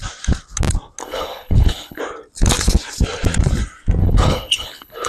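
Tennis rally: racquets strike the ball several times, a second or two apart, with low thuds between the hits.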